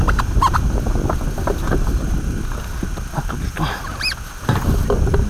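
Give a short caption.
Handling noise in an inflatable PVC fishing boat: a low rumble with scattered light knocks and rustles as gear is moved.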